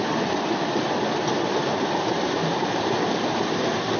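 Model trains running on an exhibition layout: a steady rumbling whirr with a few faint ticks.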